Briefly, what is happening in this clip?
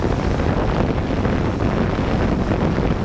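Steady wind rush on the microphone of a GoPro carried aloft by a 3DR Solo quadcopter, mixed with the constant hum of the drone's propellers and motors.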